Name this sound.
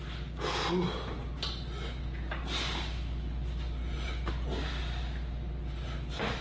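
breathing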